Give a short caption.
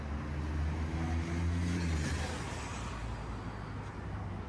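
A motor vehicle passing close by on a city street.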